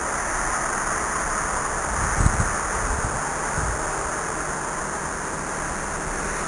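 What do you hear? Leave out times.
Small RC quadcopter's electric motors and propellers buzzing as it flies overhead, growing louder as it comes close, with wind on the microphone.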